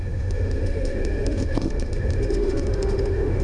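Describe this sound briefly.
A vehicle driving along a concrete road: a steady low engine and tyre rumble with scattered crackles and scrapes.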